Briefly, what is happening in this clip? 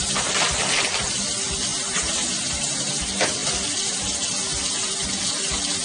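Water running steadily from a kitchen tap into the sink.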